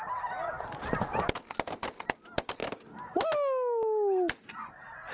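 Snow geese calling, broken about a second in by a rapid volley of shotgun shots from several hunters firing together, then a long falling cry and one last shot; the goose calling picks up again near the end.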